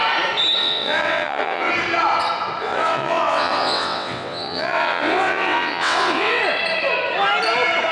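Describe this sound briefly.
Spectators' voices calling and chattering in a large, echoing gym over a basketball game in play, with a basketball bouncing on the hardwood court.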